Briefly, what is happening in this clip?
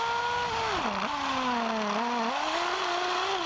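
Novarossi nitro engine of a Kyosho Inferno MP9 TKi3 1/8-scale buggy, heard on board, revving hard and dropping repeatedly as the car laps, the pitch falling off under braking and climbing again on each straight.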